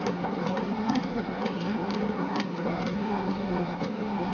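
Assistent Original stand mixer's motor running steadily under load, its roller kneading a stiff 1 kg-flour bread dough around the turning steel bowl, with a hum and a regular knocking about twice a second.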